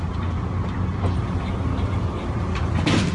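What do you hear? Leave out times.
Steady low rumble of traffic outside.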